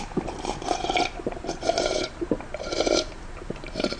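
A person gulping a pulpy kiwi ade from a glass close to the microphone, one swallow after another, with small mouth and glass clicks between the gulps.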